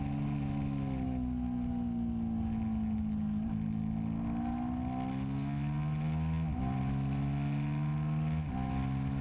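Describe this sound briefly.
Motorcycle engine heard from a camera mounted on the bike, its revs rising and falling continuously through the corners with several abrupt pitch jumps at the gear changes.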